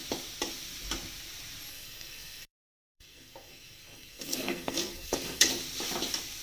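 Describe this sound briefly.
Chopped amaranth greens sizzling as they fry in a metal kadhai, with a spatula stirring and scraping against the pan in irregular clicks and scrapes.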